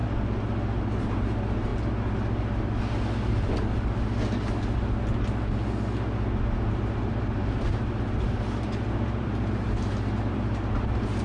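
Steady low hum throughout, with scattered light clicks and rustles of a cardboard shipping box being cut open and the boxed model horse lifted out of it.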